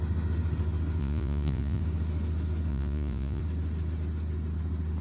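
A steady low mechanical hum with a fast, even pulse, like an idling engine. One short knock sounds about one and a half seconds in.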